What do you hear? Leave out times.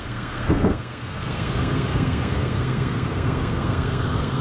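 Rooftop RV air conditioner's blower fan running steadily, pushing air through the ceiling vent, with the compressor not yet running.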